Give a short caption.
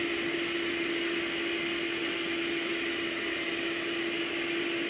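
Hoover OnePwr Spotless Go cordless portable carpet and upholstery cleaner running steadily, its suction motor holding one even hum while it works a carpet stain.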